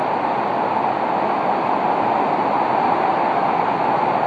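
Hurricane-force wind and driving rain: a steady, loud rushing noise with no let-up.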